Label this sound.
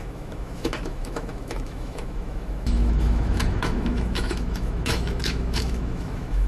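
computer parts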